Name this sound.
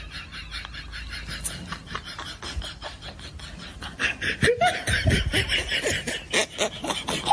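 laughter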